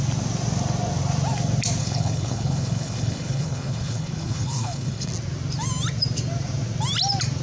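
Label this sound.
monkey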